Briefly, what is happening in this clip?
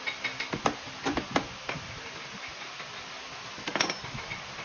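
Irregular sharp knocks and taps of carpentry work on wood, coming in uneven runs.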